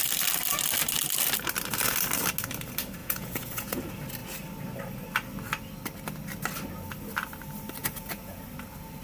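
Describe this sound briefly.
A cat meowing now and then, with clinks and rattling of ice and a metal spoon in a drinking glass.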